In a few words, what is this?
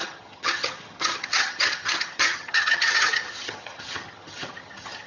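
cloth rubbing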